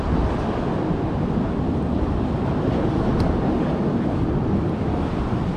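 Steady rush of sea surf, with wind buffeting the microphone.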